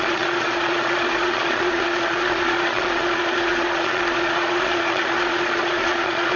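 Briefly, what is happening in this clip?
Glass lathe running with a steady motor hum, under the even hiss of a hand-held gas torch flame heating the glass.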